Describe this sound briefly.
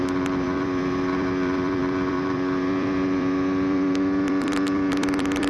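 Pit bike's YX160 single-cylinder four-stroke engine running hard at high, steady revs on a top-speed run.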